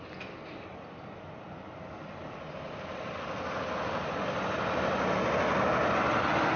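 Loaded log truck approaching along the road, its engine and tyre noise growing steadily louder.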